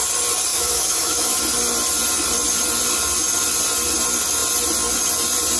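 Stand mixer motor running steadily, its flat beater turning a wet glue-and-cornstarch slime base in a stainless steel bowl.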